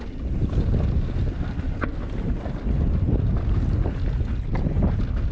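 Wind rushing over the microphone of a camera worn by a mountain biker while riding, a steady loud rumble, with tyres rolling on the dirt trail and a few light clicks and rattles from the bike.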